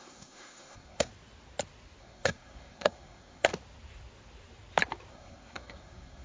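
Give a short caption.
Firewood being split for kindling.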